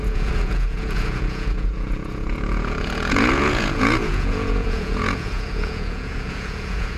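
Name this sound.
ATV engine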